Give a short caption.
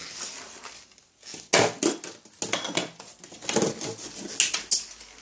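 Thin plastic water bottle crinkling and knocking against kitchen surfaces as it is handled and flipped.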